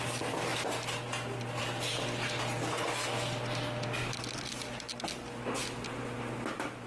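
Eggs being put into a pot of boiling water: light clinks and knocks of pot handling over a steady hiss and a low hum.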